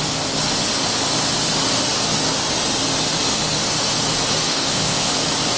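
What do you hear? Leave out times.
Fadal VMC-4525 CNC vertical machining center running under power: a steady hiss with a low, even hum.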